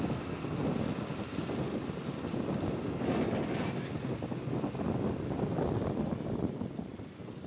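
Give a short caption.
Motorcycle engine running with wind and road rumble, heard from on the moving bike.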